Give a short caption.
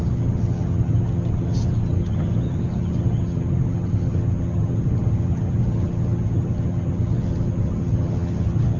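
A steady low hum that does not change, with a few faint clicks over it.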